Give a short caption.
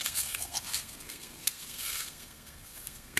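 Small clicks and light metallic scrapes of a piston ring being handled on the Polaris Sportsman 500's piston.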